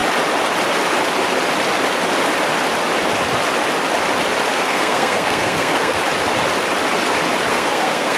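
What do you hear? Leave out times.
Small creek running calmly, a steady, even rush of water that holds unchanged throughout.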